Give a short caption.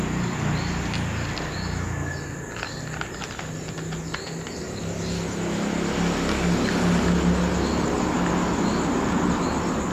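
A cat eating dry kibble from a plastic tub, with faint crunching clicks, over a steady low rumble.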